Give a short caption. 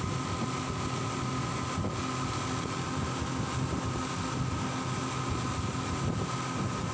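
Speedboat engines running steadily at cruising speed, heard from inside the cabin: a constant drone with a steady high whine over the rush of wind and water.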